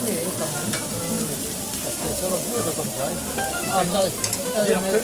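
Meat sizzling on a large barbecue grill, a steady hiss, with pieces being turned with long forks and tongs, against a murmur of voices.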